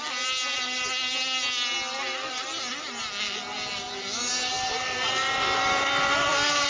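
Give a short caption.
Radio-controlled racing boat running at full speed with a continuous high engine note. The note grows louder and rises in pitch.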